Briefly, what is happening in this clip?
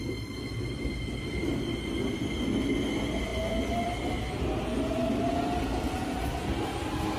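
Keikyu 1000 series electric train running past along the platform.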